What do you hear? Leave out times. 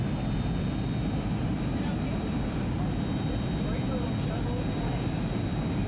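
Steady cabin roar of a Boeing 757-200 descending on approach, heard from inside the cabin beside the wing, with the thin high whine of its Rolls-Royce RB211 turbofan engine drifting slightly in pitch over the low rumble.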